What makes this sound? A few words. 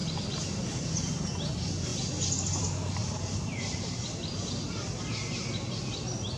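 bird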